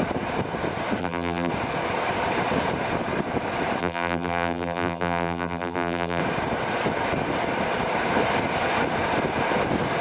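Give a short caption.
Passenger train running at speed, heard from an open coach window: a steady rush of wheels on rail and air streaming past.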